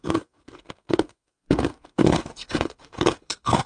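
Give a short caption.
Hard ice being bitten and chewed close to the microphone.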